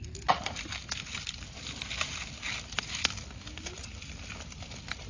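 Wood fire crackling, with scattered pops and snaps over a low steady rumble.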